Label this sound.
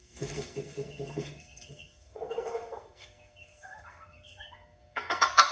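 chicken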